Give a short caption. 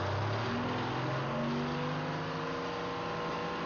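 Detroit Diesel 6-71 two-stroke straight-six in a White 4000 semi truck, running loud and revving up.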